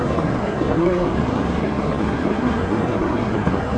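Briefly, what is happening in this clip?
Engines of emergency vehicles idling at the roadside, a steady loud hum.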